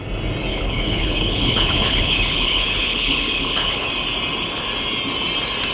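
A steady, low-level drone: a deep hum under a high hiss, fading in just after the start and holding level throughout.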